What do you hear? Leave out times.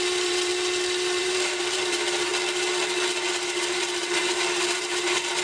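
Drill press running with an end mill taking light side-milling passes in steel: a steady motor whine over a constant rushing cutting noise.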